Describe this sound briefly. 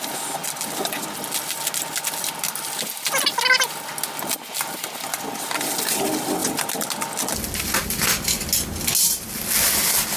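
Plastic parcel wrapping being pulled and torn open by hand: a run of irregular crinkles and crackles.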